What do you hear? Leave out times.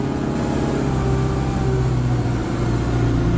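Alexander Dennis Enviro200 bus heard from inside the passenger saloon while driving.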